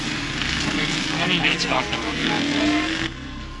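Busy street ambience: a steady engine hum from passing traffic, with scattered voices of people nearby. The background noise drops away suddenly near the end.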